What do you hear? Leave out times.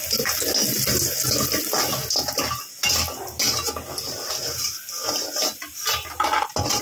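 A metal spatula scraping and clinking against a steel kadai as bori (sun-dried lentil dumplings) are stirred in a little hot oil and scooped out. The knocks come at irregular intervals.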